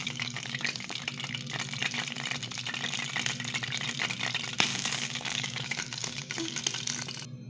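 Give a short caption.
Hot oil in a miniature steel pan crackling and sizzling as food fries.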